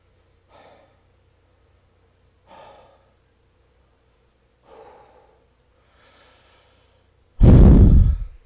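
A man breathing out close to a microphone: a few faint breaths about two seconds apart, then one loud, heavy sigh blown straight into the microphone about seven and a half seconds in, lasting about a second.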